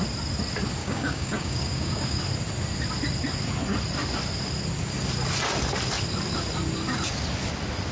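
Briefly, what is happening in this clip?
Insects chirping in a steady, high, pulsing trill over faint rural ambience.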